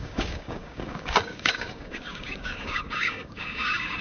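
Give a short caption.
Sharp knocks and scrapes of handling gear on the bank.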